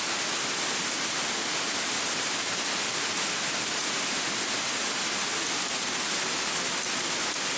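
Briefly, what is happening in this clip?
Steady rushing of a shallow, rocky river running over small rapids.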